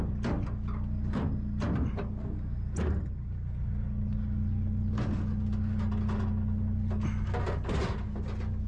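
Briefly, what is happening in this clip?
Pickup truck engine idling steadily, with scattered knocks and clanks as a heavy metal filing cabinet is shifted and lifted into the truck bed.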